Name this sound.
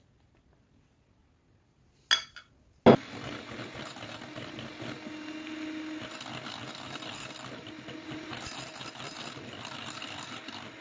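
hand mixer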